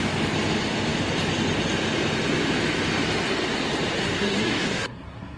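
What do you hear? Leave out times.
ČD class 735 diesel locomotive's engine running loud close by.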